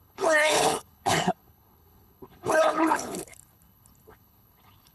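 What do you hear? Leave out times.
A man retching and vomiting into a ceramic bowl, with his fingers at his mouth.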